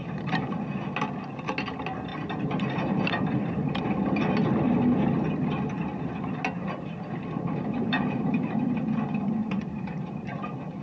Biliakiemis, Lithuania, barbed wire, winter - barbed wire, winter
contact microphones on a barbed wire, winter, wind, snow